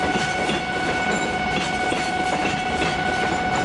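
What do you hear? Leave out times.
Cement tank wagons of a freight train rolling past, wheels clacking over the rail joints. A steady high ringing tone sounds over it.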